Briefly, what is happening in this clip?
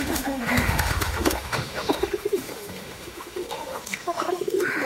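Fancy pigeons cooing over and over, the low coos of several birds overlapping, with two dull bumps.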